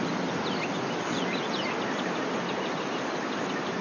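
Steady outdoor hiss, with a quick run of short, high chirping calls from about half a second to three seconds in.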